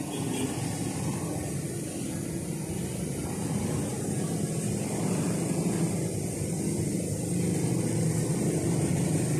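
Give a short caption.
Engine of a truck-mounted crane running steadily while the crane hoists a load.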